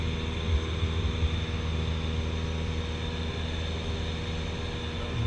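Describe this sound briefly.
Cessna 172SP Skyhawk's four-cylinder Lycoming engine and propeller running steadily in flight, heard as a constant drone inside the cabin.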